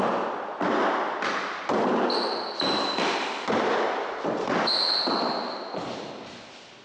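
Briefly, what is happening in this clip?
A small black rugby fives ball, which looks to be a squash ball painted black, slapped by a gloved hand, smacking off the court walls and bouncing on the wooden floor: a rapid, irregular run of sharp echoing hits. A few short high squeaks, from sneakers on the hardwood floor, come between the hits.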